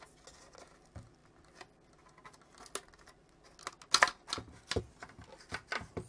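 Scattered clicks and knocks of a circuit board and its metal chassis being handled and worked loose from a plastic instrument case, busiest about four to five seconds in.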